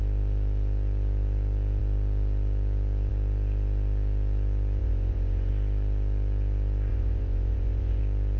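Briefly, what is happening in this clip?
Steady electrical hum with a buzzy stack of overtones, unchanging throughout, as from mains hum picked up in the recording chain.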